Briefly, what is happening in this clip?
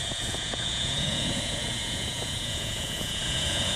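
Ford 302 V8 with a carburetor idling while starting fluid is sprayed around the carburetor base, with a steady high hiss alongside.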